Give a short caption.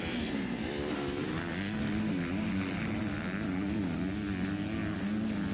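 Motocross dirt bike engines revving on the track, the pitch rising and falling with the throttle.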